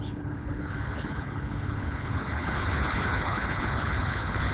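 Homemade smoke grenade going off: a hiss that swells from about halfway in as smoke starts blowing out both sides of its T-shaped top.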